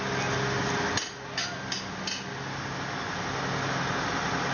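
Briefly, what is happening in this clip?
Hitachi Zaxis 700 long-reach demolition excavator travelling on its steel crawler tracks.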